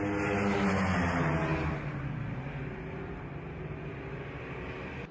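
Ducati superbikes at full race speed pass close by, their engine note loudest about a second in and dropping in pitch as they go past. A steadier, quieter engine note follows, then the sound drops off suddenly near the end.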